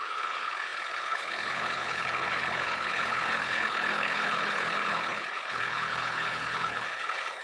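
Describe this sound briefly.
Handheld electric sander with a round pad sanding a PETG 3D-printed gauge mount.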